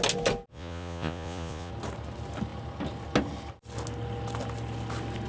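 Cat 309 excavator's diesel engine running steadily, with scattered sharp snaps of breaking wood. The sound breaks off abruptly twice.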